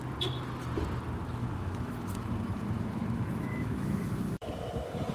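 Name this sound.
traffic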